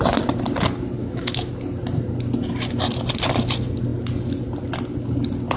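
Adhesive tape being torn and pressed onto a piece of cardboard by hand: faint, scattered crinkles and clicks, busiest in the first second.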